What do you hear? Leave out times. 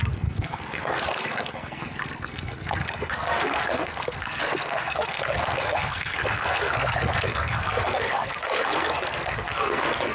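Water splashing and sloshing in an irregular, continuous wash, as of movement through water.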